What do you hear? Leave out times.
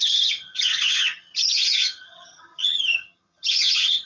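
A caged lark, the 'lunda jal' of the title, singing: short harsh, scratchy notes in quick phrases, with a few clear whistled notes between them.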